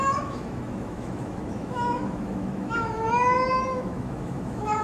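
Calico cat meowing several times: a short meow about two seconds in, a longer drawn-out meow around three seconds, and another rising meow near the end.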